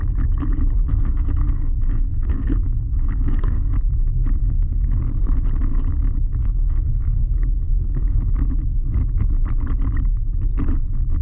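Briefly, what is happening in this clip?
Cab noise of a Chevrolet Colorado ZR2 pickup driving on a gravel road: a steady, loud low rumble of engine and tyres, with frequent small clicks and rattles from the rough surface.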